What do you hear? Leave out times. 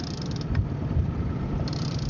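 Fishing reel clicking rapidly in three spells as a hooked chinook salmon is played on a bent rod, over the steady hum of the boat's engine and wind rumble.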